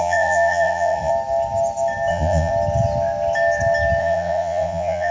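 Wind chimes ringing in a breeze: several tones ring on and overlap, with fresh strikes every second or two. Gusts of wind rumble on the microphone underneath.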